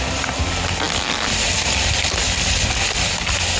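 A plastic food pouch being handled, with scattered crinkly clicks and a brief rustle about a second in, over a steady hiss.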